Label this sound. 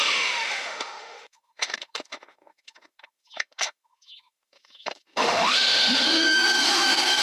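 table saw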